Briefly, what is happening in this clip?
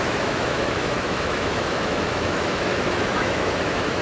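Heavy ocean surf breaking and washing ashore: a steady rushing noise.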